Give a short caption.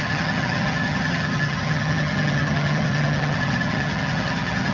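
Milling machine spindle running while a cutter machines the bore of a black anodized aluminium model-engine block: a steady motor hum with a high whine over it.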